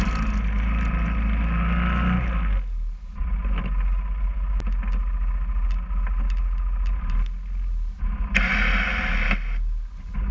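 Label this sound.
ATV engine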